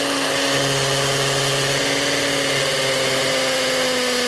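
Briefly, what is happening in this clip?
HART cordless hammer drill boring a 5/16-inch masonry bit into fully cured concrete. It starts in a few short bursts.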